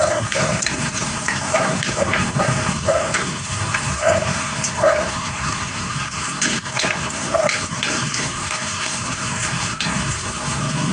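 Ground meat frying in hot oil in a stainless steel pan, sizzling and crackling steadily, with a metal spoon stirring and clicking against the pan.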